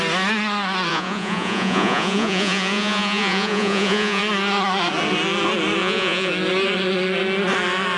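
Several 125cc two-stroke motocross bikes racing at once, their engine pitch rising and falling as riders open and close the throttle.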